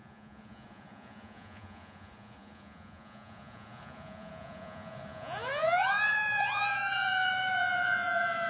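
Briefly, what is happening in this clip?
Fire truck's engine running as the ladder truck pulls out.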